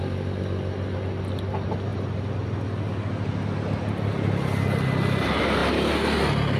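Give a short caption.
Vehicles passing one after another on the road, each swelling up and fading away.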